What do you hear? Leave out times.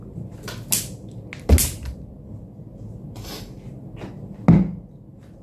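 Things being set down on a bedside table.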